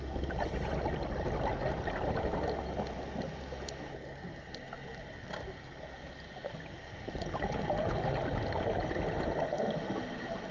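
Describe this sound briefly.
Scuba diver breathing through a regulator, heard underwater.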